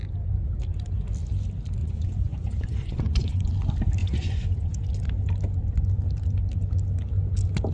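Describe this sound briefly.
Fine nylon gill net being handled and picked through by hand, with scattered small rustles and clicks as fish are freed from the mesh, over a steady low rumble.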